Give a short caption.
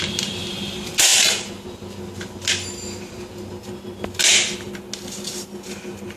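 Kitchen knife cutting fresh okra pods on a plate: irregular sharp clicks and knocks as the blade cuts through and strikes the plate, a few of them louder, over a faint steady hum.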